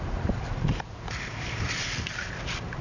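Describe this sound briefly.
Wind on a handheld camera's microphone with scraping, crackling handling noise and scattered short clicks.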